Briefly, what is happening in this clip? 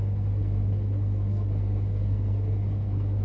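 A steady low hum runs throughout.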